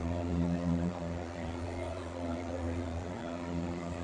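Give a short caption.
Piper PA-28 Warrior's four-cylinder engine and propeller droning steadily in cruise, heard inside the cabin.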